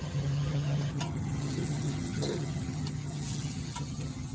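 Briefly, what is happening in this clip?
A steady low rumble.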